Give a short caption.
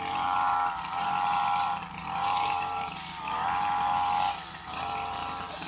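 Backpack brush cutter with a metal grass blade running at high revs.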